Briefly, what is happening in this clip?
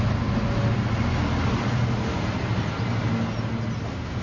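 Birds chirping while a Class 66 diesel locomotive approaches hauling a container train.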